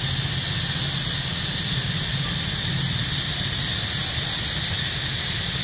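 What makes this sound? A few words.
insects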